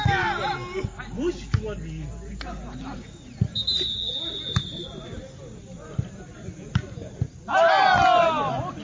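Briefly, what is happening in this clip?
Jokgu match play: the ball being kicked and bouncing on the court in sharp thuds, with players calling out to each other. Several short, high whistle blasts come through at intervals.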